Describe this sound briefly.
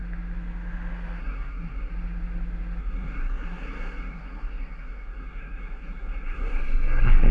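Tow truck driving, its engine and road noise heard from the back of the truck.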